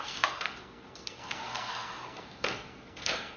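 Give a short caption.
3M satin vinyl wrap film crackling and snapping as it is pulled, lifted and re-laid over a car door.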